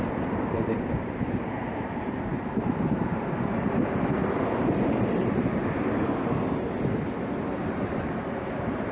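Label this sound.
wind noise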